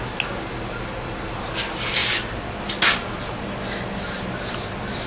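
Soft, quiet swishes of a paintbrush stroking paint along a window frame, with two light clicks, the louder about three seconds in.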